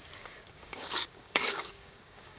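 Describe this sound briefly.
Flat metal spatula scraping and knocking against a metal wok as a thick mashed-potato filling is stirred.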